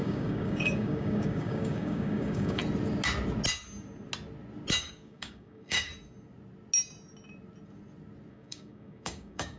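Hand hammer strikes on hot mild steel bar against an anvil, each a sharp metallic clink with a short ring: two strikes about two and a half seconds in, single strikes about a second apart, then a quicker run of blows near the end. A low steady rushing noise underneath cuts off suddenly about three and a half seconds in.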